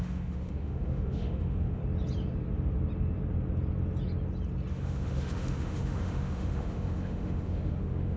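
Steady low drone of a vessel's engine with a wash of water noise, and a few faint, short, high falling chirps.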